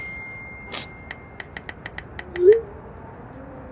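A phone's text-message ding fades out, followed by a quick run of about nine light phone keyboard taps, with a brief low rising blip near the end of the taps.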